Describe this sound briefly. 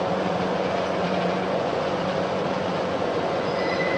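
PKP ST44 (M62) diesel locomotive's two-stroke V12 diesel engine running with a steady low hum and rumble.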